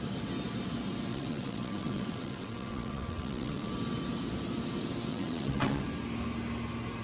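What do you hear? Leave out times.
Hydraulic power unit of a car baler shear running with a steady hum made of several held tones.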